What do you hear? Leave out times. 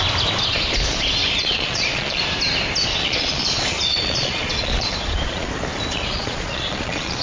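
Several small birds chirping and whistling in short phrases.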